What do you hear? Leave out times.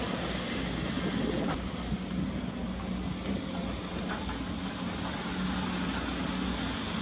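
Caterpillar 320D2 GC excavator's diesel engine running steadily under load while it loads sand into a dump truck.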